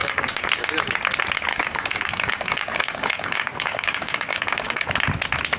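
A crowd applauding: many hands clapping in a dense, fast patter.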